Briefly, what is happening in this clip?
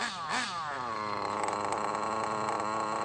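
Kyosho nitro RC buggy's small two-stroke glow engine revving in three or four quick throttle blips.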